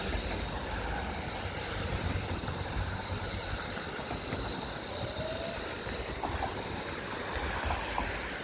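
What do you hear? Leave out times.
Street traffic noise with an electric tram running past along the road, cars passing and a low wind rumble on the microphone.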